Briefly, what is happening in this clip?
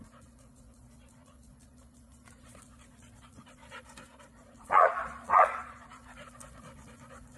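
Young Rottweiler barking.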